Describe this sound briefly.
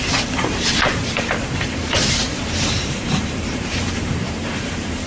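Footsteps of a small group of people walking on carpet in dress shoes.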